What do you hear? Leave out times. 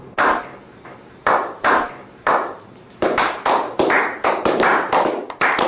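A slow clap by a small group of people.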